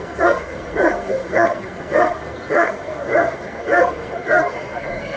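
German Shepherd barking at a protection helper in the hold-and-bark, a steady run of nine evenly spaced barks, a little under two a second.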